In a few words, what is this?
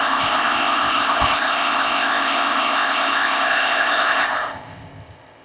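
heat gun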